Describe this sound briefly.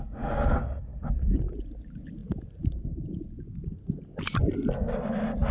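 Muffled water sloshing and gurgling picked up by a camera held underwater while a pike is released by hand.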